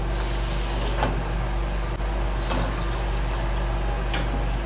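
Water being poured into a metal pot of uncooked rice, a steady rushing pour with a few light knocks, over a constant low hum.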